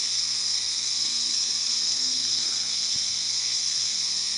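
Lawn sprinklers watering: a loud, steady hiss of spraying water.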